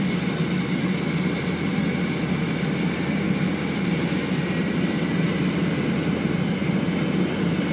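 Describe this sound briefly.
Quadcopter drone motors spinning up with a rising whine.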